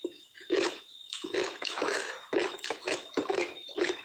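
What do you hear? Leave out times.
A person chewing crisp food close to the microphone.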